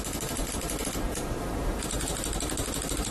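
Left and right main buttons of a Redragon M808 Storm gaming mouse clicked rapidly: two quick runs of light, crisp clicks with a single click in the pause between them. The unnamed switches sound a little Omron-like.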